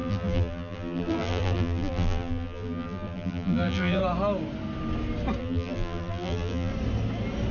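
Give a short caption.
JCB telehandler's diesel engine heard from inside its cab, working under load, its pitch rising and falling again and again as the engine revs up and eases off.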